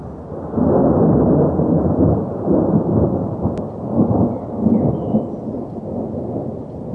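Rolling thunder: a long rumble that swells about half a second in, with several sharper cracks, then slowly eases off.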